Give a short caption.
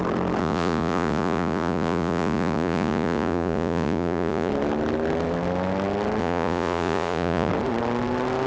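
Kawasaki Z750 inline-four engine and its aftermarket Ixil stainless conical silencer under way, with wind rush.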